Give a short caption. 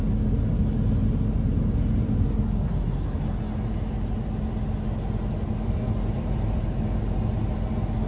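Vehicle engine idling with a steady low hum, heard from inside the cab, under a haze of wind noise as a dust storm blows outside.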